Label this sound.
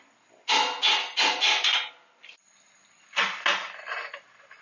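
hand tools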